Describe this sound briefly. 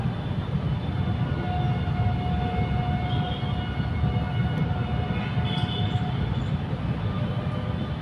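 Steady low rumble of outdoor background noise.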